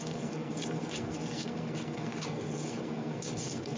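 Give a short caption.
A sheet of drawing paper and a steel ruler being handled on a cutting mat.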